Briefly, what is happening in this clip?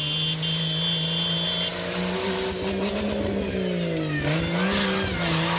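Off-road race jeep's engine revving hard and growing louder as it climbs the dirt track.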